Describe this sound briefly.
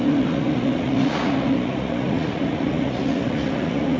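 Steady low mechanical drone with a faint hum tone that wavers slightly in pitch.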